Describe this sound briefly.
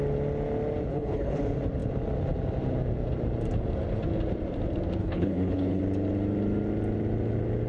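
1937 Riley 12/4 Sprite Special's four-cylinder engine heard onboard under racing load, its revs rising and falling several times as it accelerates, brakes and changes gear.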